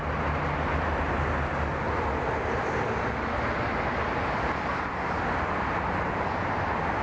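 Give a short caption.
Steady road traffic noise, a continuous rush of passing vehicles.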